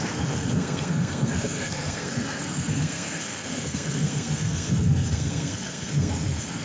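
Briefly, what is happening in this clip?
Steady rain in a thunderstorm.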